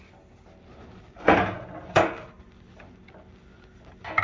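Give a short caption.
Handling noise as hands work inside a small locomotive's wooden body: irregular knocks, clatter and rubbing.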